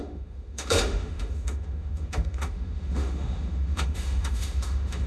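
Small elevator car's door and buttons: one sharp clunk about half a second in, then a series of light clicks as the buttons are pressed, over a low steady hum.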